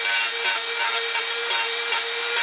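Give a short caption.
Dremel rotary tool running at high speed with a steady high whine, its bit grinding into the wood of a carved dummy head with scratchy contact noise.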